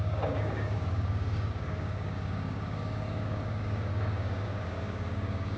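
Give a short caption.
A heavy construction machine's engine running steadily, with a low hum and a held higher tone that comes and goes.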